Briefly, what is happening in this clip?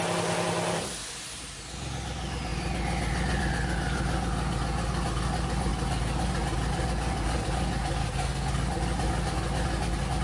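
Twin-turbo LS V8 running loud through open bull-horn turbo dump pipes while held on the brake to build boost.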